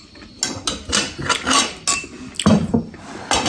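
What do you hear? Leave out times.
Metal fork clinking and scraping against a ceramic plate in a series of irregular clicks and short scrapes as food is cut and picked up.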